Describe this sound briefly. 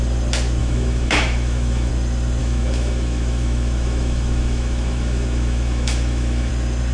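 Steady low electrical hum with faint room noise, broken by five short, faint clicks.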